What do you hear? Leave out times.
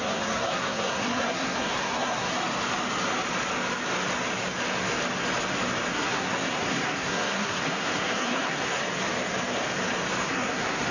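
Corn-cleaning machine running steadily: the drone of its small engine mixed with a continuous rattle from the shaking mesh sieve and the shelled corn kernels moving through it.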